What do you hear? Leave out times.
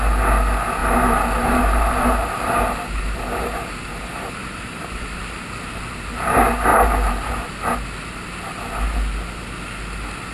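Steady rush of fast-flowing flood water on a river, heard from just above its surface.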